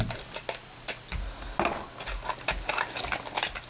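Packaging of a toy model being cut and handled: a run of irregular clicks and taps, with one louder click a little under two seconds in.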